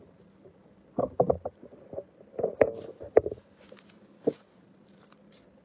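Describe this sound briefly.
Handling noise of a camera being set down on patio paving.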